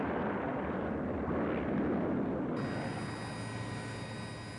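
A Sea Skua missile explodes on a small boat as a dense, rumbling roar that slowly dies away. About three seconds in it gives way to the steady cabin noise of a Westland Navy Lynx helicopter, a hiss with several thin high tones.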